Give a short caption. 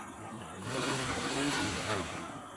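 Motor vehicle engine running.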